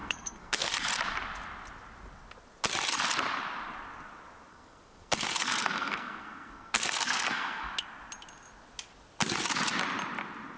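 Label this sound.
rifle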